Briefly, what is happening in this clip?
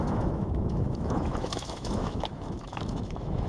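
Downhill mountain bike rattling and its knobby tyres crunching over loose rock and gravel at speed, with many sharp knocks from hitting stones.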